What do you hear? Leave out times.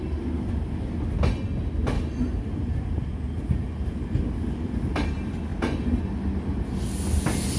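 Express train coaches rolling slowly past a platform as the train departs, wheels clicking over rail joints above a steady rumble.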